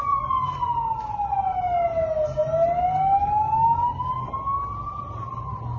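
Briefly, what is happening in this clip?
Emergency vehicle siren on a slow wail.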